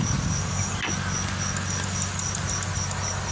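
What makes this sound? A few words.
insect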